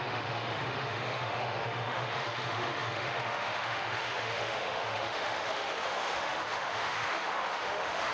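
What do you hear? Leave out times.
Lockheed C-130 Hercules' four turboprop engines running loud and steady as it rolls on a grass runway, a low propeller hum with a thin high turbine whine.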